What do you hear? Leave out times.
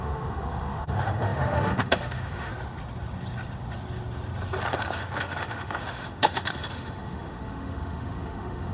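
Skateboard on a concrete ledge and ramp: three spells of scraping and wheel roll, each broken by sharp wooden clacks of the board.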